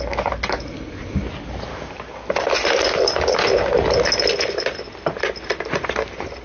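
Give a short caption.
Plastic balls rolling and clattering around the circular tracks of a three-tier cat track toy as a cat bats at them: runs of rapid rattling clicks in several bursts with short pauses between.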